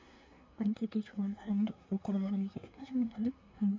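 A woman speaking in short phrases with brief pauses.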